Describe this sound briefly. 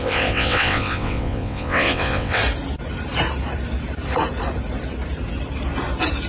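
Knife clicks, taps and scrapes on a plastic cutting board as raw salmon is sliced.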